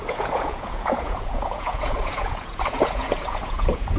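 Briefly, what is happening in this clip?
Water lapping against a bass boat's hull.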